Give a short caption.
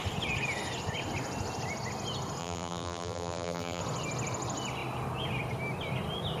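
Looped nature ambience.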